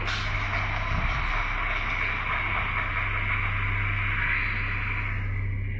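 A phone recording played back through the phone's own speaker: a steady hiss with a low hum underneath. The recording was made to catch a repeated 'tak tak tak' tapping near the ceiling.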